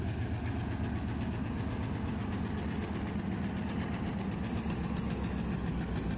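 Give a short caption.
Diesel locomotive passing close, its engine running loud and steady with a fast, even beat.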